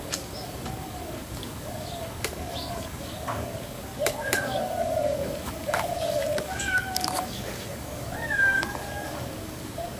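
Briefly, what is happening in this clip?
A cat meowing over and over in short calls, with birds chirping faintly and a few light clicks.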